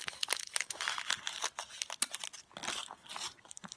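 A small plastic zip-lock bag crinkling as it is handled and opened, a quick run of crackles that thins out toward the end.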